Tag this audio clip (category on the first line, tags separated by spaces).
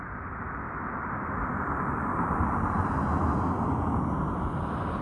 Sound effects > Vehicles
car engine vehicle